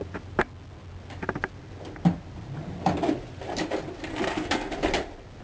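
Rummaging under a bed: scattered light knocks and clicks of objects being moved, then a couple of seconds of rustling about halfway through.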